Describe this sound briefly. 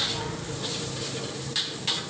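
Metal spatula scraping and clanking against a steel wok as fried rice is stir-fried, over a steady frying sizzle.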